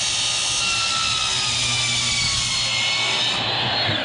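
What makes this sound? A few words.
miter saw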